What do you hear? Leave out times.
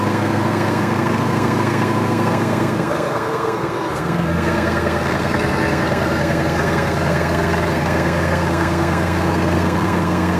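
Heavy truck's diesel engine pulling steadily, heard from the cab.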